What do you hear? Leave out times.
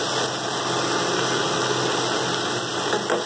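Prawn masala gravy sizzling steadily in a stainless steel kadai, with a perforated metal skimmer scraping and clicking against the pan as it is stirred.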